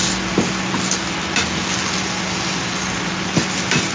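Beaten egg frying quietly in a small stainless-steel pan, stirred with a wooden spatula, with a few light knocks of the spatula against the pan. A steady low hum sits underneath.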